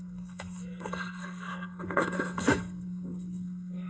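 Handling noise of a cardboard gift box and its plastic tray as a cordless body trimmer is lifted out: soft rustling and scraping, a small click about half a second in and a sharp click near the end, the loudest sound.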